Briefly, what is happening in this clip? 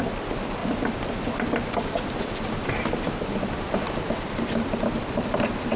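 A small pet hamster's feet and claws pattering and scratching faintly as it scurries over tiles, wood and shavings.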